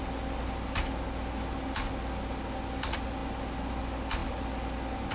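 Computer keyboard keys pressed one at a time, a single sharp click roughly every second. A low steady hum sits underneath.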